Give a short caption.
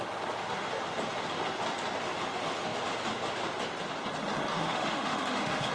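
Model train running round a layout's track: a steady rolling clatter of small wheels over the rails and rail joints, thick with fast clicks.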